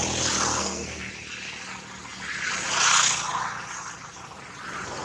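A motor vehicle's engine hums low and steady, then fades out about half a second in. Three rising-and-falling whooshes follow, the loudest about two and a half seconds in.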